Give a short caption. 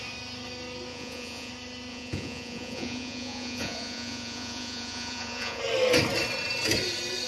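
Machinery running steadily with a hum, over which come a few short knocks.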